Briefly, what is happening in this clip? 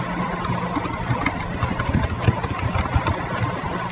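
Computer keyboard keystrokes: short, irregular clicks as a line of text is typed.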